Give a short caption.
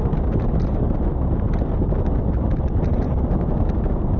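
Harley-Davidson Street Glide V-twin engine running on the move, mixed with steady wind noise on the microphone.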